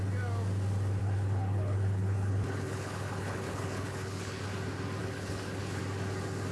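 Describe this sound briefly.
Fishing boat's engine running with a steady low drone, with the hiss and splash of water on deck and in the wake.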